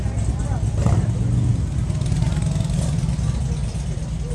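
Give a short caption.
Steady low rumble of motorcycle engines running, with people talking in the background.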